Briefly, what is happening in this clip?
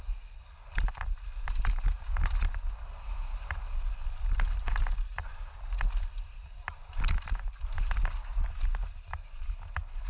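Mountain bike descending a rough dirt trail, heard from a helmet-mounted camera: a constant low rumble of wind and trail noise on the microphone, with frequent irregular knocks and rattles as the bike runs over rocks and roots.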